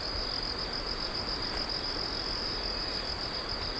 early morning, In the bush, Various bird calls, Insect noise, Stream sound